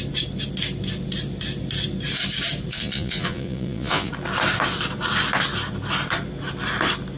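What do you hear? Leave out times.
Flour sifted through a fine-mesh metal sieve into a glass bowl.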